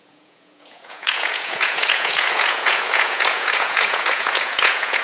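Audience applauding. The clapping starts about a second in, after a short hush.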